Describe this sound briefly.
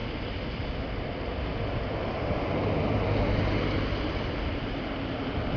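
Procession vehicles driving past one after another.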